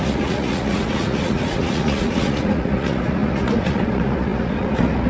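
Handheld sprayer misting Barbicide disinfectant over a lash chair: a steady hiss over a low hum, with rapid even ticking about five times a second that thins out about halfway through.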